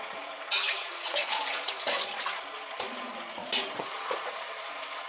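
Metal kitchenware clinking and knocking a few times, the loudest knock near the end as a metal tray is picked up, over a steady hiss.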